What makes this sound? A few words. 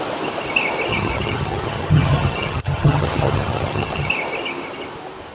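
ambience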